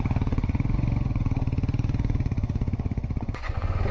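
Motorcycle engine running at a steady idle, a rapid even putter; about three and a half seconds in the sound briefly dips and then picks up again.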